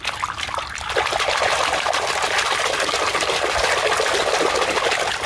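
Water splashing and sloshing as a hand vigorously swishes a toy around in a basin of muddy water to wash it, getting louder about half a second in.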